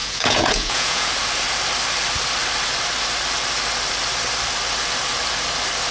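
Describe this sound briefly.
Tofu and minced garlic sizzling in oil in a nonstick frying pan.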